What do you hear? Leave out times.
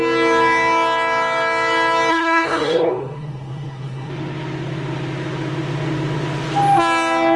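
Approaching Conrail diesel freight locomotive sounding its multi-note air horn: one long blast.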